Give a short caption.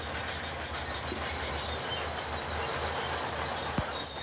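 Heavy construction machinery working: a steady diesel rumble with metallic squealing and clatter.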